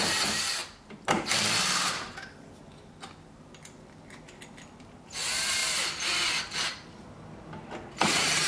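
Cordless drill drilling out the rivets that hold a car's side skirt on, working from underneath in bursts: it runs about a second and a half, again briefly about a second in, stops for a few seconds, runs in short bursts around five to six seconds in, then runs steadily from about eight seconds in.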